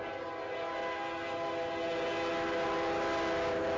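Norfolk Southern diesel locomotive's air horn sounding one long, loud blast, a chord of several tones, as the freight train approaches. The rumble and rush of the locomotive rise near the end as it passes.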